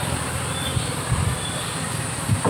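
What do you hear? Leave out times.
Asian honey bees (Apis cerana) buzzing faintly around an opened hive.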